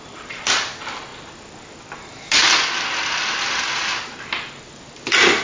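Coins dropping onto a hardwood floor: sharp metallic clinks about a second in, halfway through and near the end, the middle one followed by a coin rattling on the boards for nearly two seconds as it settles.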